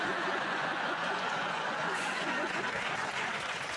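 Studio audience applauding and laughing, a steady dense clapping at an even level throughout.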